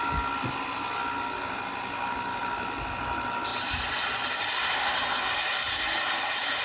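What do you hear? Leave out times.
Belt grinder running with a steel knife blade held against the belt, grinding the blade's edge bevel.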